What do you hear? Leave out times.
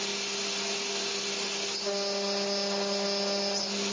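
CNC aluminium profile machining centre's spindle running with an end mill cutting into an aluminium profile: a steady machine whine over the hiss of the cut, the whine changing from section to section.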